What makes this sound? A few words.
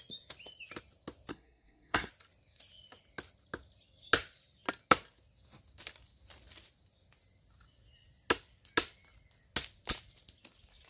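hatchet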